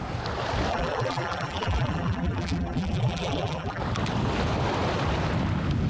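Small waves lapping on a shingle shore, with wind on the microphone. Two short sharp clicks, about two and a half and four seconds in.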